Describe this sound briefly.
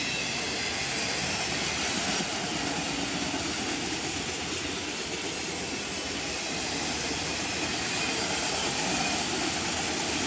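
Freight train of autorack cars rolling past at close range: steel wheels running on the rails with a steady, loud rolling noise and clatter that goes on without a break.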